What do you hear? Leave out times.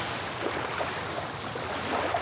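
Ocean surf.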